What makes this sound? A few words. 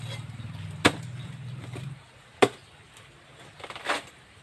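knife chopping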